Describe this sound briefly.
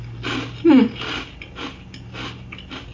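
Crisp corn chips being crunched and chewed in the mouth, a run of small sharp crackles.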